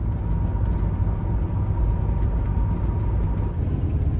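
Pickup truck driving: a steady low engine and road rumble, with a faint steady whine that fades out near the end.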